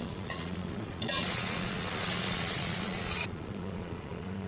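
Beaten egg sizzling on a hot flat iron griddle. A louder hiss starts with a click about a second in and cuts off about two seconds later, over a steady low hum.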